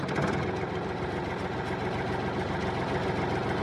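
Tractor engine running steadily with a fine, even knocking beat. It is a sound laid over a model tractor driving off, and it starts and cuts off abruptly.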